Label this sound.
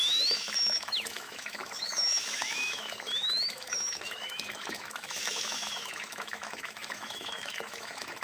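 bird bathing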